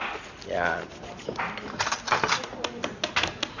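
A utensil clicking quickly against a mixing bowl as a batter is stirred, with the clicks thickest in the second half, under talk.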